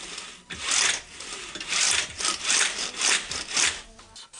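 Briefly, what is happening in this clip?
Marker scratching across cardboard in a run of short, quick rasping strokes as lettering is drawn.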